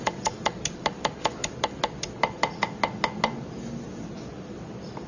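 Cleaver chopping lemongrass finely on a wooden chopping block: quick, even knocks of the blade on the wood, about five a second, that stop about three seconds in.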